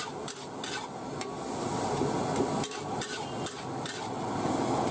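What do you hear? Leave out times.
Metal ladle knocking and scraping against a wok while stir-frying rice: repeated irregular sharp clanks over a steady frying hiss.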